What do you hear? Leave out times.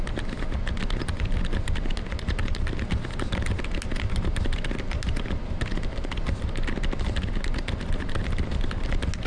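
Continuous fast typing on a Zoom75 custom mechanical keyboard with hand-lubed Gazzew U4 silent tactile switches, a flex-cut polycarbonate plate and gasket mount: a steady stream of soft, quiet keystrokes.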